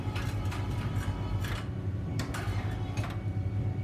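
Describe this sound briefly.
A machine runs steadily with a low hum under a string of sharp knocks and clatters of metal and wood from work on the scaffold and forming rig.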